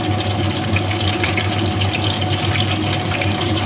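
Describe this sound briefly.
Marinated chicken pieces frying in hot oil in an aluminium wok, a steady sizzle full of fine crackling as the chicken goes golden brown.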